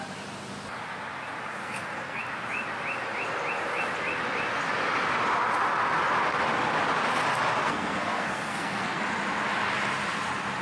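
Outdoor yard ambience: a bird repeats a short chirp about three times a second for a few seconds. Then a rushing noise swells, becomes the loudest sound, and cuts off abruptly.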